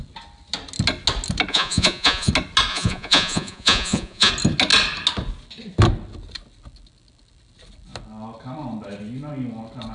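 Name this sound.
ratchet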